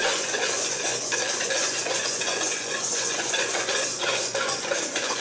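A wire whisk beating a mixture by hand in a stainless steel mixing bowl: a steady, rapid scraping and clinking of metal on metal.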